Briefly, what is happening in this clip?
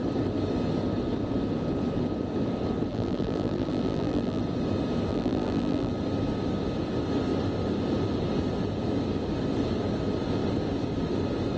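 Jet airliner cabin noise while climbing out after takeoff: a steady roar of the engines and rushing air, unchanging throughout, with a thin steady high tone over it.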